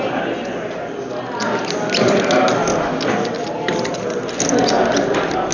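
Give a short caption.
Poker chips clicking in short, scattered runs as players handle their stacks, over a low murmur of voices in the card room.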